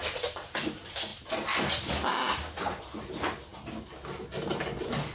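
A macaw playing on its stand: a run of short clicks and knocks from beak and wooden toys, with brief harsh macaw vocal sounds. The loudest burst comes about two seconds in.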